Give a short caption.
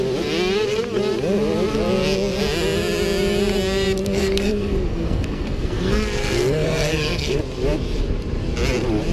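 Small youth motocross bike engine heard on board, revving hard with its pitch rising and falling again and again as the throttle opens and closes through the corners and straights, over a steady rush of wind noise. Other small motocross bikes run close by.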